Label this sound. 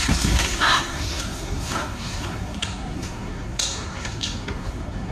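eating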